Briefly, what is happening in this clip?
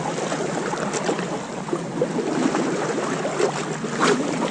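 Sea water washing and lapping against rocks as a steady rushing hiss, with a few faint clicks.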